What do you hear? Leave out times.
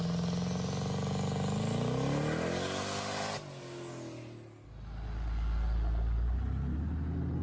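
Diesel pickup truck engines in a run of short clips. First a steady engine drone.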